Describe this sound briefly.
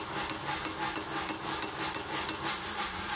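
Power hammer striking a glowing steel billet held in tongs on its die: a rapid, even run of blows that carries on without a break.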